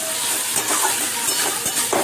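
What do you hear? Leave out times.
Kohlrabi cubes frying in spiced oil in a metal kadai, sizzling steadily while a spatula stirs them and scrapes and taps against the pan.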